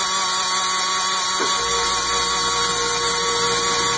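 Small electric motor of a battery-powered bubble-blaster toy whirring steadily while its activation button is held down. A click about one and a half seconds in, after which a lower hum joins the whir.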